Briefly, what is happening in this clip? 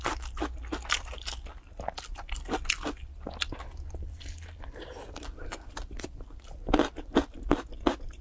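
Close-miked eating: crisp crunching and chewing mouth sounds in quick clicks.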